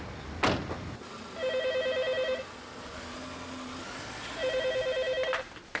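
A car door is shut with a single loud thump about half a second in. Then a desk telephone rings twice, each ring a trilling, rapidly pulsing tone about a second long, with a two-second pause between them.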